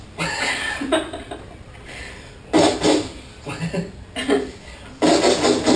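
Three short bursts of muffled laughter, about three seconds apart, the last one longer with several quick pulses.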